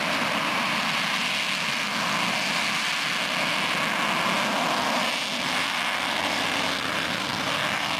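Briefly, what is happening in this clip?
Panavia Tornado's twin RB199 turbofan jet engines running steadily and loudly as the jet taxis on the runway before take-off.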